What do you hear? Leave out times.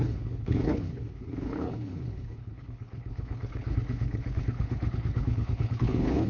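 Suzuki SV V-twin motorcycle engine idling, revved up and back down in short throttle blips several times. It is running with the faulty clutch-lever kill switch bridged by a jumper wire.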